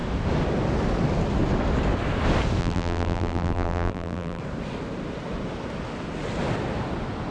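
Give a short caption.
Ocean surf washing on a sandy beach, with wind rumbling on the microphone.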